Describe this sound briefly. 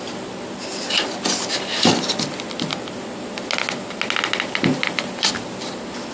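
Plastic washer drain pump motor being handled and turned over by hand. Faint clicks, taps and scrapes of its plastic housing.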